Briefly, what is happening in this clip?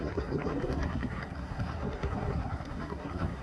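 Kubota walking tractor's single-cylinder diesel engine running with a steady knocking beat.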